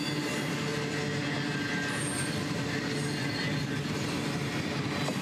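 Intermodal freight train's well cars and trailer-carrying flatcars rolling past: a steady rumble of steel wheels on rail, with a few brief faint high wheel squeals.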